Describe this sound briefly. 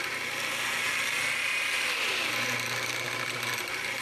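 Jet JWL-1236 wood lathe running with its Reeves variable-speed drive exposed: the motor hums and the belt whirs over the variable pulleys. Pitches slide up and down several times, and a low hum comes and goes.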